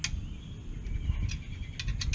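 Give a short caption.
Scattered small metallic clicks and scrapes of an Allen key working a bolt at a motorcycle's footpeg and exhaust mount, over a low rumble, with birds chirping in the background.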